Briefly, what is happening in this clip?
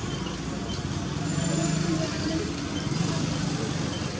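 Outdoor background of distant voices and passing road traffic, a steady low rumble with a few faint clicks.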